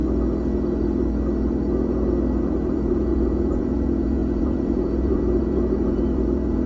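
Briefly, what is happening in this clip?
A steady low hum, with a few faint constant tones over it, unchanging throughout.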